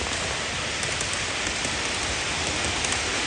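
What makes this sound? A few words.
model train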